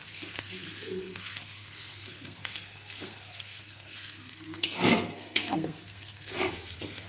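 Fried rice sizzling in a stainless steel wok while a metal spatula scrapes and turns it against the pan, with the loudest scrape about five seconds in.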